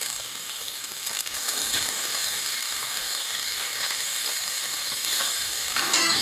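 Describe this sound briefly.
Nikumiso (minced meat and miso) sizzling in a cast-iron skillet, a dense, steady frying hiss.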